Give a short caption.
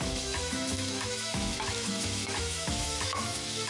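Diced pork sizzling in hot oil in a nonstick frying pan, stirred with a wooden spatula that taps and scrapes against the pan many times.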